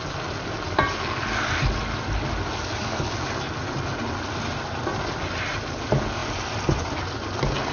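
Thick tomato stew sizzling and bubbling in a frying pan as a wooden spoon stirs it, with a few light knocks of the spoon against the pan.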